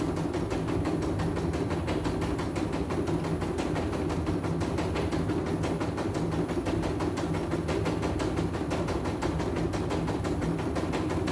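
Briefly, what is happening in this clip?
Portable computerized embroidery machine stitching a design, its needle running at a rapid, steady rhythm over a constant motor hum.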